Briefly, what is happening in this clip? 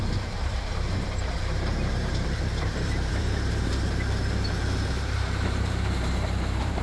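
Heavy construction machine's diesel engine running steadily, a low hum with a noisy mechanical rattle over it.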